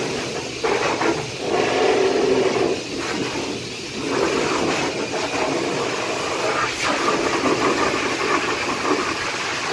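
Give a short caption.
Forced-air dog dryer at a pet-wash station, blowing steadily through its wide hose onto a wet dog's coat.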